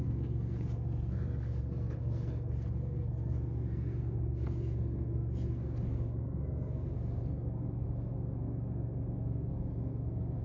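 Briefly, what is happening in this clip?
Car engine idling steadily, a constant low hum heard from inside the cabin of the stationary car.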